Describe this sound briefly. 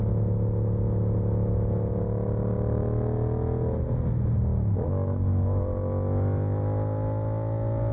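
Yamaha YZF-R7's parallel-twin engine and exhaust under way.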